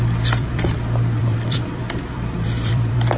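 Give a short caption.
Pokémon trading cards being slid one at a time from a hand-held stack, giving short papery flicks and rustles at irregular spacing over a steady low hum.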